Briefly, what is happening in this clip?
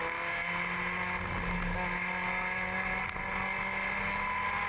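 BMW 2002 race car's inline-four engine at full throttle, heard from inside the cabin. Its pitch climbs through the gears and drops at each shift.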